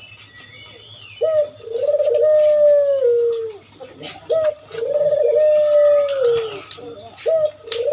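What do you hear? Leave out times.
Barbary doves (white puter doves) cooing.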